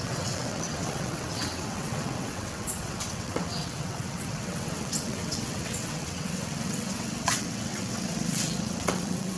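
Steady low outdoor background rumble, with a few short sharp clicks about three and a half, seven and a half and eight and a half seconds in.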